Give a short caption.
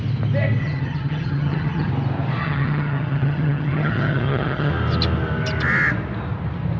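Short, harsh bird calls, about five of them, singly and in pairs, over a steady low background hum.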